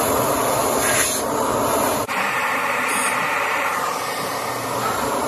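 Shop vacuum running hard with a steady hiss, its hose nozzle held at a CNC mill's end mill to suck up foam chips as the cutter mills a foam casting pattern.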